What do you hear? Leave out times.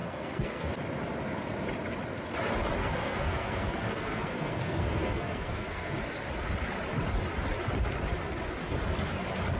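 Sea waves surging against shore rocks.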